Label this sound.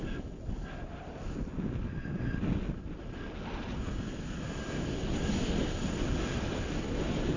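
wind noise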